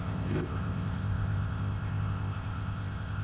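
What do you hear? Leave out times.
Tractor diesel engines running hard under heavy load, trying to pull a sugarcane-loaded trolley stuck in soft ground, with a steady low drone.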